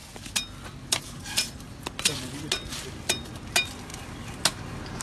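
A blade chopping at a coconut: about ten sharp chops, roughly two a second and unevenly spaced, as the husk is trimmed to open it.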